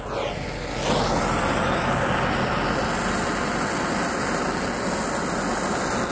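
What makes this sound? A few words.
propane torch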